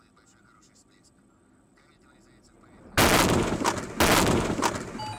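A truck crashing into the dashcam car: a sudden, very loud collision about three seconds in, two heavy impacts close together with crunching noise, fading away over the next second or two.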